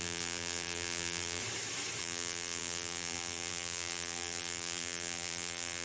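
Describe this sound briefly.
Large vertical log band saw running steadily as it saws a sugi (Japanese cedar) log on its carriage, a continuous loud, high-pitched mechanical noise.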